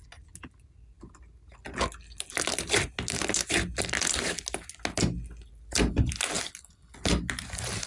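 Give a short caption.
Thick slime with clay mixed in being stretched, pulled and folded by hand, giving sticky crackling, popping and tearing sounds.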